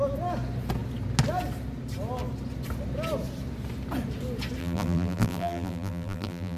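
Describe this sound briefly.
A basketball bouncing now and then on a hard outdoor court, with players' voices calling out across the court over a steady low hum.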